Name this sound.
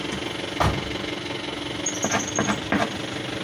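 motor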